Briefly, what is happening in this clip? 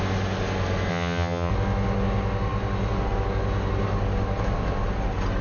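John Deere 5085M tractor's four-cylinder diesel engine running steadily under way, heard from the cab, with a strong low hum.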